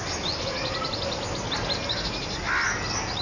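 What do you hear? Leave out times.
Outdoor garden ambience: birds calling on and off over a steady high hum.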